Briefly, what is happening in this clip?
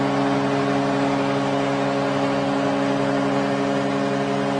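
Hockey arena goal horn signalling a goal.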